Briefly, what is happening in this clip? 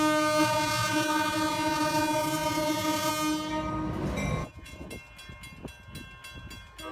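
Diesel locomotive engine running.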